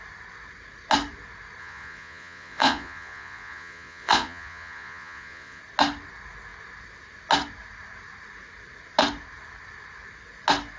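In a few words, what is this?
metronome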